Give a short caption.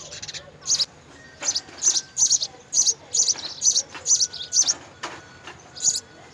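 House sparrows chirping.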